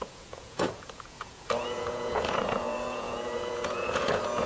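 A sharp click, then about a second and a half in a KitchenAid electric hand mixer starts up, its motor running steadily as the beaters cream soft butter and sugar in a glass bowl, with scattered clicks over the motor.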